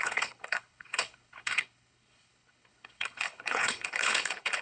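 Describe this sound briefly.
Plastic Lego bricks of a brick-built Lee-Enfield rifle model clicking and rattling as it is handled.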